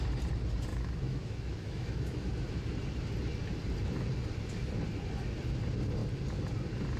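Passenger train running along the line: a steady low rumble of wheels rolling on the track, even throughout.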